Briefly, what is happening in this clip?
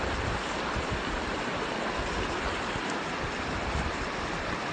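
Fast, shallow stream rushing over stones, with wind buffeting the microphone.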